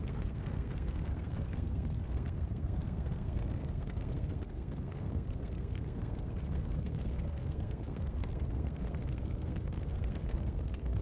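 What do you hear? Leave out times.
A large fire burning through timber, bamboo and sheet-metal kiosks: a steady low rumble with constant crackling.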